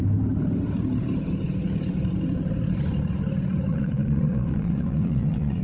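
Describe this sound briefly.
Porsche 911 GT3's naturally aspirated flat-six running loud at low revs.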